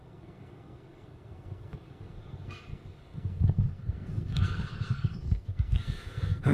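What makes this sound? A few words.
camera handling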